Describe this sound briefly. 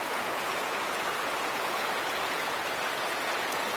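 Shallow river running steadily over rocks, a constant rush of flowing water.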